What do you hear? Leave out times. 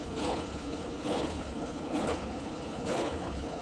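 A racing motorcycle passes on the main straight, its engine note falling as it goes by.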